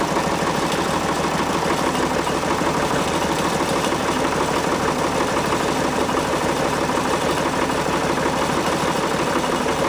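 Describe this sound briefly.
Loader's engine running steadily while it pulls upward on straps and a chain under load.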